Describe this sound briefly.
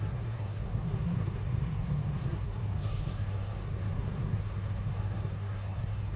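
A steady low hum runs underneath, with a few faint, short clicks of metal tweezers working on a phone's circuit board and parts.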